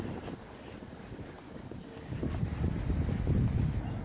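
Wind rumbling on the microphone outdoors, light at first and growing louder in the second half, with a faint click near the end.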